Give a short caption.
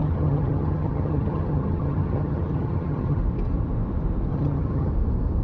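Road and engine noise inside a moving car, a steady low rumble at about 40 to 55 mph.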